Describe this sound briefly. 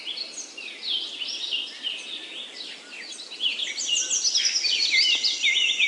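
Birdsong.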